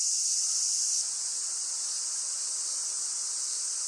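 Chorus of cicadas giving a steady, high-pitched drone, easing slightly in loudness about a second in.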